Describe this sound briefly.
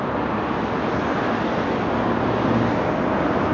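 Jet airliners on final approach.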